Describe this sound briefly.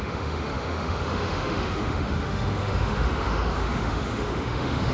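Road traffic.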